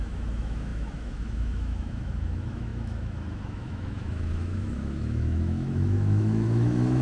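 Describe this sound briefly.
City street traffic.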